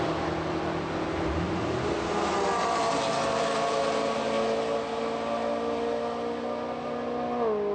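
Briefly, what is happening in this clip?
F10 BMW M5's twin-turbo V8 accelerating hard from the pit lane, its pitch climbing and dropping back at each upshift. Later, performance cars pass at speed, engine notes rising and falling as they go by, with several sharp cracks.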